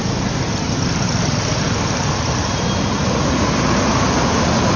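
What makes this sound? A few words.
traffic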